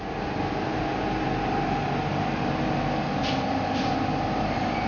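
Steady machine hum with a held whining tone, and two faint light clicks about three and a half and four seconds in.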